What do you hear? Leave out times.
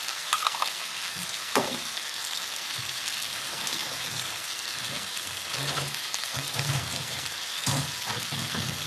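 Chicken thighs sizzling steadily in a frying pan in a soy sauce and sake mixture, with a few sharp pops of spattering.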